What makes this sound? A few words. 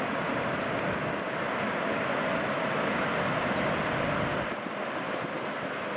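jet airliner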